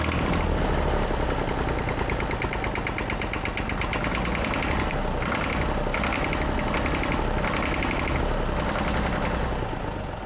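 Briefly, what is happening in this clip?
Small engine of a homemade miniature tractor running with a fast, even popping beat.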